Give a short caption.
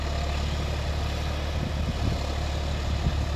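John Deere 5310 tractor's three-cylinder diesel engine running steadily as it pulls a rotary tiller through wet, muddy field soil.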